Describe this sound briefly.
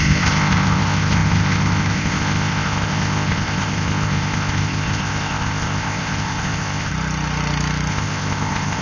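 The 196 cc Kohler single-cylinder engine of a rear-tine tiller running steadily under load as its tines churn garden soil. It grows gradually louder.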